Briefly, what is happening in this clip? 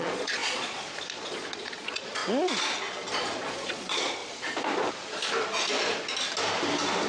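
Metal spoon and chopsticks clinking and scraping against a stone bibimbap pot (dolsot) and ceramic side dishes, in irregular clicks throughout.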